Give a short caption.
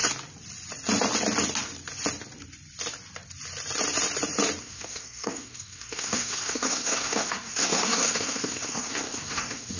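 Dry sand-cement blocks being crushed and crumbled by hand, giving a dense, soft crackling crunch as they break apart and the grains spill into a plastic tub. The crumbling comes in uneven spells.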